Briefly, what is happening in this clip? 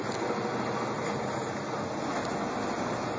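Cab noise of a semi truck under way: a steady drone of engine and road noise heard from inside the cab, with a few light clicks.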